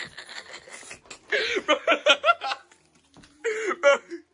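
A young man laughing in two runs of quick, choppy 'ha' pulses: a longer one about one and a half seconds in, and a shorter one near the end.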